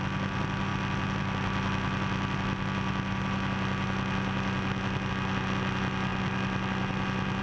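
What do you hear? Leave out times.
Ultralight floatplane's engine and propeller droning steadily in level cruise flight, with an even, unchanging pitch.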